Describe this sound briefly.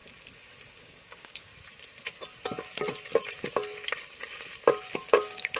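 Crushed garlic and dried red chillies sizzling in hot oil with mustard seeds, stirred in a metal pot with a metal ladle. The ladle scrapes and clinks against the pot.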